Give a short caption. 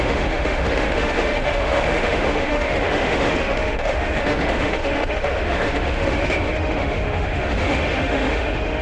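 Freight train cars rolling past close by: a steady, loud noise of steel wheels running on the rails.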